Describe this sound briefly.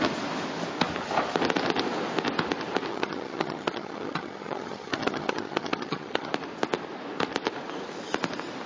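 Aerial fireworks shells bursting one after another, with many sharp, irregular bangs and crackles throughout.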